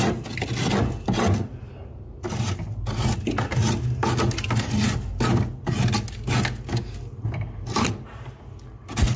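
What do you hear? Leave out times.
Thick frost being scraped off the inside of a freezer with a hand tool.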